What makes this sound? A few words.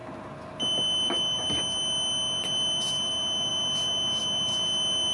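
multimeter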